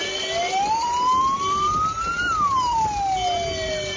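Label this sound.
siren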